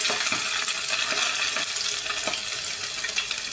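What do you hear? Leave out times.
Coho salmon steak sizzling steadily in hot oil in a non-stick frying pan.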